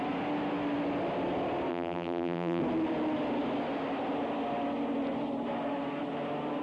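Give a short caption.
A pack of late-model stock cars racing past, several V8 engines running hard together.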